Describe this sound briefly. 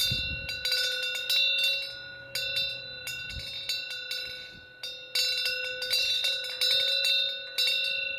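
Korean wind bell (pungyeong) swung by strong gusts, its clapper striking over and over so the metal rings in a continuous, layered tone.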